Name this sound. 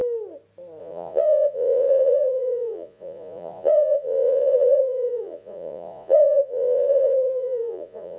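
dove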